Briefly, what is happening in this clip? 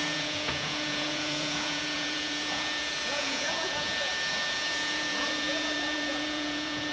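Steady whir of an electric motor in a woodworking shop.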